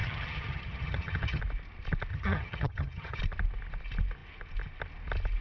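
Downhill mountain bike being ridden fast over a rough dirt trail: the bike rattles and clatters in a quick, irregular run of sharp clicks and knocks, with a harder knock about two and a half seconds in, over a steady wind rumble on the helmet camera's microphone.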